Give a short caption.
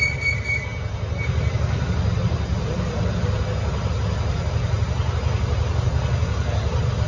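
Workshop metal lathe running steadily, spinning a large truck rear-axle part, with a constant low hum.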